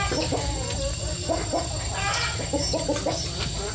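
Chickens clucking in a run of short calls, several a second, over a faint steady high-pitched whine.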